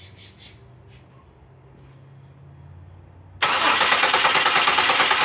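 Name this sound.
car engine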